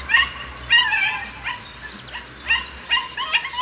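A litter of nine-week-old White Shepherd puppies yipping, many short high calls overlapping and growing busier and louder toward the end.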